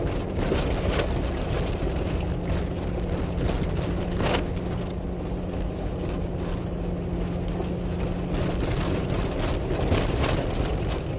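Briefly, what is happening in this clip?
Four-wheel-drive vehicle driving over a rough dirt trail, heard from inside the cab: the engine runs steadily under tyre and gravel noise, with frequent knocks and rattles as it bumps over rocks.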